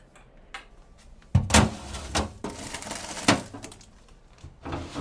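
Food containers being shifted around inside an open refrigerator, knocking and clattering with some rustling. There is a loud knock about one and a half seconds in and another sharp one about two seconds later.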